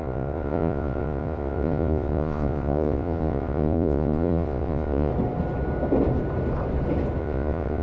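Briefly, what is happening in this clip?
Nankai 30000 series electric train running at speed, heard from the cab: a traction-motor whine rises slowly in pitch as the train accelerates.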